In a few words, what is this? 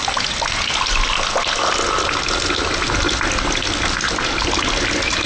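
pouring liquid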